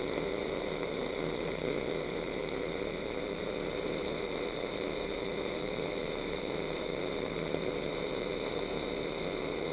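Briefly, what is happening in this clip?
STT (surface tension transfer) short-circuit wire-welding arc running steadily through a downhill root pass on pipe, DC+ at about 106–129 A: a continuous hissing buzz with a few faint crackles.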